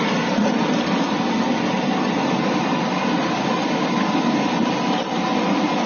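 Automatic juice filling and capping line machinery running: a steady mechanical whir and hum, with a couple of light clicks.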